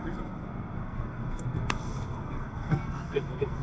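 Outdoor street ambience: a steady low engine hum of nearby traffic, with faint low voices and a single light click about one and a half seconds in.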